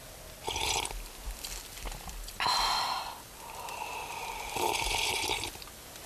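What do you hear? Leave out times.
Rustling and clatter of camp dinner things being handled and unpacked, in three short bouts.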